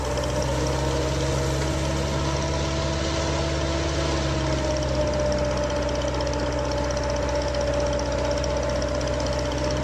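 Truck-mounted soil-testing auger drill rig's engine running steadily, with a steady whine over the rumble that shifts slightly in pitch.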